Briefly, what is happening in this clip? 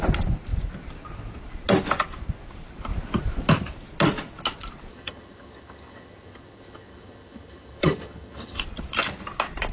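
Small hatchet chopping resinous pine fatwood into thin kindling sticks on a wooden stump.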